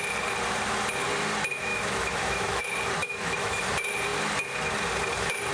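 GM 3.8-litre V6 engine running with a loud, continuous metallic rattling and knocking from the front of the engine. The noise comes from a failed harmonic balancer: its outer ring has come loose from the rubber bond to the crankshaft hub.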